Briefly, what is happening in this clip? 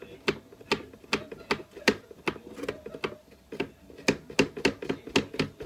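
Homemade cardboard-box guitar with rope strings stretched over small fence pieces, plucked again and again.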